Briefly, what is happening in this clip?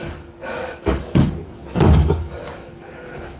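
Thuds of feet landing on a rug-covered floor as a man jumps and kicks.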